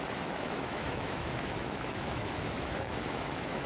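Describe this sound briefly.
Heavy rain pouring steadily onto a paved alley and the roofs around it: a dense, even hiss of falling water.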